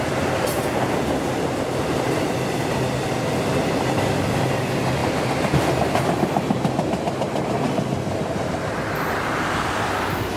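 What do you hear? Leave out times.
Autorack freight cars rolling past at speed: a steady rumble of wheels on rail, with spells of clickety-clack as the wheel sets cross rail joints.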